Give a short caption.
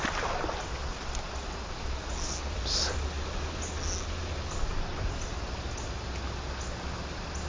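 River-bank ambience: a steady hiss of moving water over a low rumble.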